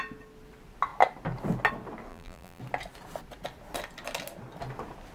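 Excavated toy dinosaur bones clicking and clinking against a small glass jar as it is handled, a dozen or so irregular sharp clicks. The first click, just after the start, has a short glassy ring.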